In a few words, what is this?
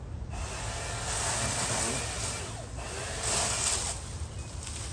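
brush rustling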